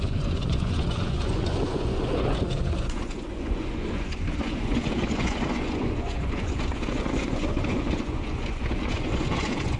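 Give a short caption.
Downhill mountain bike ridden fast over a gravel and stony trail: tyres crunching and the bike rattling and clicking over bumps, under steady wind rushing over the microphone.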